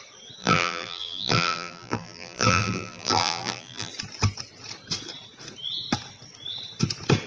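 Machete chopping green bamboo: about five sharp hacks in the first three and a half seconds, then lighter, scattered knocks.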